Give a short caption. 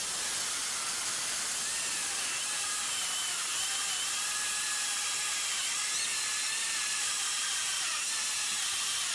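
Skil worm-drive electric saw driving a Prazi Beam Cutter chain bar, cutting lengthwise through a log at a steady pace. It makes a loud, high whine that wavers as the load changes.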